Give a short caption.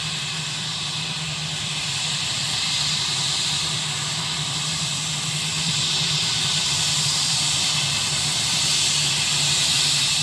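Airbus A320-232's two IAE V2500 turbofan engines running at taxi power as the jet rolls past, a steady jet whine and hiss with a constant low hum.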